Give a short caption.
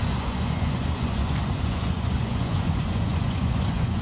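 Freight train of tank cars and tank containers passing close by, a steady low rumble of wheels on rails that goes on unbroken.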